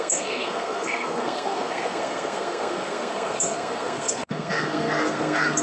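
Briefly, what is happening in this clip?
Wild birds calling: repeated mid-pitched calls and short high chips.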